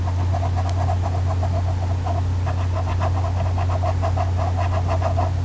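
Stylus scribbling on a tablet in rapid back-and-forth strokes, about four a second, shading in a drawn bar, over a steady low hum.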